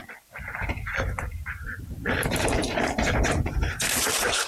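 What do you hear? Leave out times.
A mountain-bike rider breathing hard and panting while pedalling.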